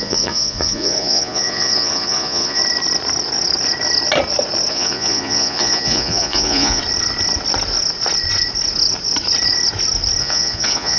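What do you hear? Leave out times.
Night chorus of crickets: a steady, high-pitched pulsing trill.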